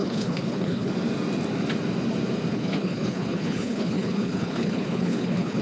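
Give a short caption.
Steady ventilation and air-conditioning hum inside the cabin of an E7 series Shinkansen standing at a station, with a few faint clicks.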